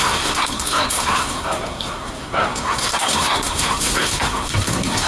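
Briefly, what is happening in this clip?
Pit bull chasing a laser dot: a run of quick, irregular knocks and scuffs from the dog's movement, with the dog's own vocal sounds.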